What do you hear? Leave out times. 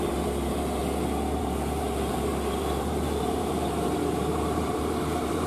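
Hino 500 tractor unit's diesel engine labouring under load as it pulls a container trailer up a steep grade.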